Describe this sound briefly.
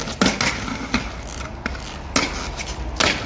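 Hard skate wheels rolling over rough pavement.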